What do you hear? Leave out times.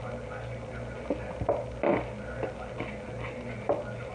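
Plastic squeeze bottle of Parkay liquid margarine being shaken and squeezed: a scattering of short clicks and taps at uneven intervals, over a steady low hum.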